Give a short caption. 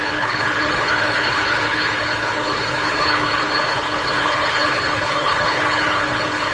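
Four turbofan engines of a Boeing 747-400 taxiing close by: a steady jet rush with a constant whine on top.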